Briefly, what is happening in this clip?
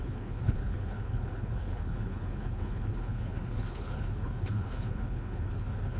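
A car idling with a steady low hum, heard from inside the cabin.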